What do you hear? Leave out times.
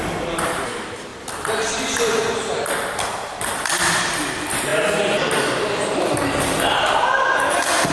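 A table tennis rally: the celluloid ball clicks off paddles and the table in quick, irregular hits, with people's voices talking in the background of a large hall.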